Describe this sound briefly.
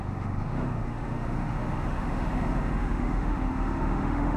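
Motorcycle riding at speed on a highway, with wind noise on the microphone over the engine.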